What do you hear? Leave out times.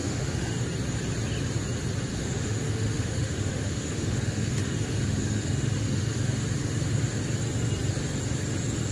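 Steady outdoor ambience by still water.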